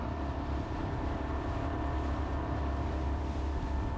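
Outboard motor of a small inflatable boat running at a steady speed, its hum holding one pitch, under a loud rush of wind and choppy water.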